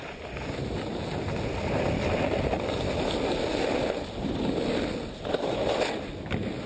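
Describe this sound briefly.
Wind rushing over an action camera's microphone, mixed with the hiss and scrape of skis carving across packed snow during a run, rising and falling in waves as the skier turns.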